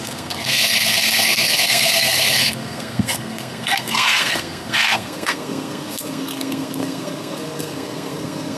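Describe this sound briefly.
Hand-cranked geared coil winder whirring and rattling as it is turned, winding enamelled copper wire into a coil.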